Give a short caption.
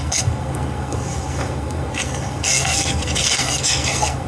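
Wire whisk stirring thick, wet grated-cassava batter in a stainless steel bowl, with irregular scrapes and clinks of the wires against the metal.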